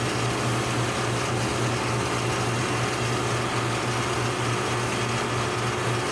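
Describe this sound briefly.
Metal lathe running steadily, its spindle spinning a three-jaw chuck with a steady hum and whir.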